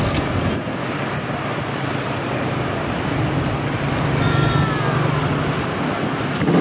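Twin-engine jet airliner on short final, its engines making a steady broad rush of noise with a low rumble underneath and a faint falling whine near the middle.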